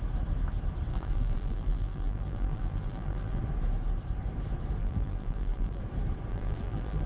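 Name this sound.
car interior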